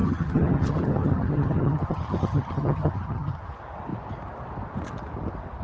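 Wind rumbling on the microphone, with scattered footsteps on the road, the rumble easing about halfway through.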